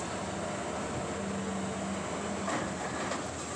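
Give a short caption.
Caterpillar 330B excavator's diesel engine running steadily while its demolition grapple works on a brick building, with intermittent cracks and knocks of breaking debris. A cluster of knocks and crunches comes late on.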